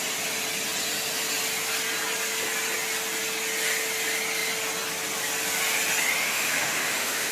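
Numatic Henry cylinder vacuum cleaner running steadily: an even rush of suction with a constant hum note.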